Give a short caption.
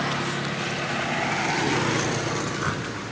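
A motor vehicle passing by.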